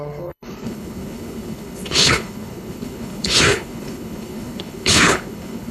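A cat sneezing three times, each a short, sharp burst, about a second and a half apart.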